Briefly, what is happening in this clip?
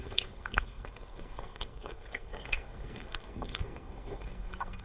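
Close-miked eating of a braised rabbit head: chewing and sucking meat off small bones, with many short sharp clicks and smacks.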